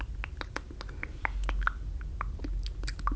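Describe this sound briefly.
Close-miked mouth sounds from silently mouthed, inaudible whispering: a dense run of wet lip and tongue clicks into a furry-windscreen microphone, with a low rumble underneath.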